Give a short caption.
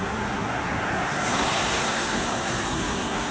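City transit buses driving out past the microphone, their engines and tyres making a continuous rumble. Several louder swells come as individual buses pass.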